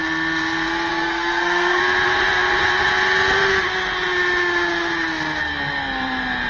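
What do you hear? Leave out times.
Racing motorcycle engine at speed, recorded onboard: its note sinks and climbs in long sweeps several times as the rider rolls off and gets back on the throttle, over a steady rush of wind noise.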